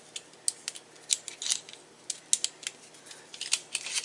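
Irregular sharp clicks and short scraping rattles of a bipod being handled and adjusted, about a dozen in all, with a small cluster near the end.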